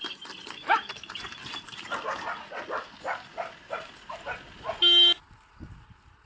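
A dog barking repeatedly, with short sharp knocks and clicks around it. A short, loud, steady-pitched beep comes near the end, then the sound changes abruptly to a quieter steady hum.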